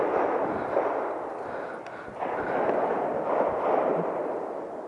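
A steady rushing noise, then a single sharp shot from an AR-15 rifle chambered in .300 Blackout right at the end.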